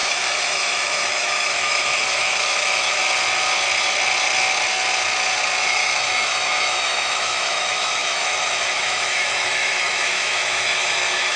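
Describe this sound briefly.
Angle grinder with an abrasive disc, held in a homemade jig, cutting into a steel plate: a steady high whine over a grinding hiss that holds unchanged.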